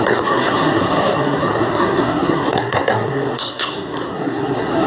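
Handling noise from a plastic food container and the phone camera: a few sharp clicks and taps about three seconds in, over a steady hiss.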